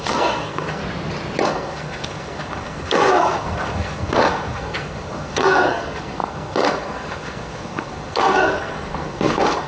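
A tennis rally on a clay court: a serve followed by ball-on-racket strikes back and forth, about one every second and a half. Every other hit comes with a short falling grunt, and the hits in between are clean, sharp pops.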